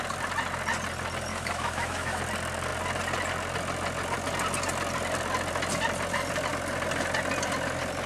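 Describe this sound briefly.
Small crawler tractor's engine running while it drags a tine cultivator through grass.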